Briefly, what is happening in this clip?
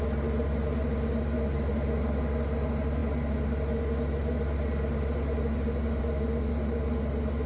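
Diamond DA40's single engine and propeller running steadily at cruise power, a constant drone heard inside the cabin.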